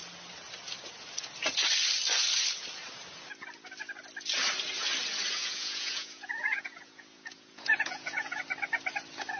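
Water poured from clay pots splashing into a pool, in two bursts. Small birds chirping repeatedly through the second half.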